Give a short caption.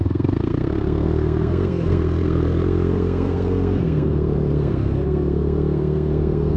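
Honda TRX400EX ATV's single-cylinder four-stroke engine running loud and steady while riding, its revs rising and falling with the throttle several times.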